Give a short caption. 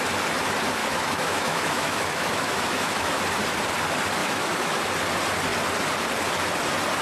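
Mountain valley stream rushing steadily.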